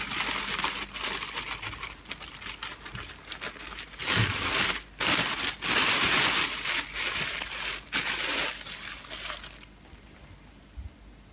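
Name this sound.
rustling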